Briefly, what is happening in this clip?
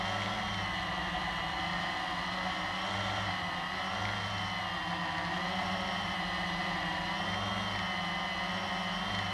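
Blade 350QX quadcopter's four brushless motors and propellers running in flight, heard from a camera mounted on the drone.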